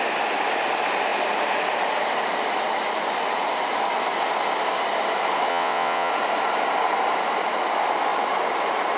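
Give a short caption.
Coupled E5 and E6 series Shinkansen train pulling out of the platform and running past.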